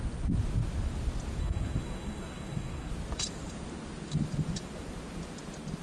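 Handling noise while a freshly caught northern pike is held and unhooked by hand: faint low thumps and light ticks, with one sharp click about three seconds in.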